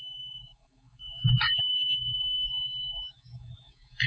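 A sharp click or knock about one and a half seconds in, with a steady high-pitched tone that starts just before it and lasts about two seconds.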